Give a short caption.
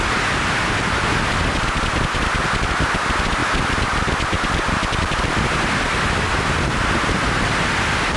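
Steady, even hiss of air flowing from a pressure suit's air supply hose, keeping the suit pressurised.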